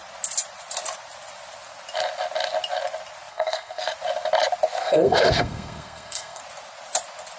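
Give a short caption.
Cookware handling: a pan of freshly popped popcorn and its glass lid knocked, lifted and set down, with several separate thuds.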